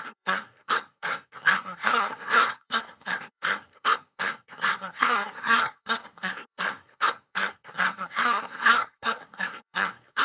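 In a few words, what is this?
goose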